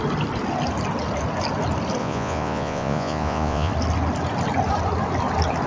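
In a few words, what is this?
creek water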